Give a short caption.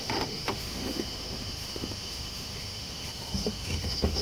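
Steady high drone of an insect chorus in the forest.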